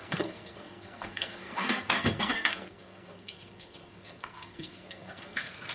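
Clinks and knocks of a glass bottle and its metal screw lid being handled on a stone worktop, with the lid and straw taken off ready for the milk. The knocks come scattered and are busiest about one and a half to two and a half seconds in.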